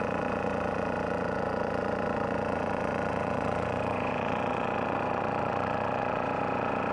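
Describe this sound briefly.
Fishing boat's engine running loud and steady at a constant speed.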